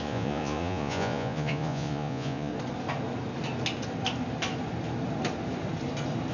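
Metal spatula blade clinking and scraping on domed tawa griddles while rotis are turned: a string of irregular sharp clinks over steady background noise.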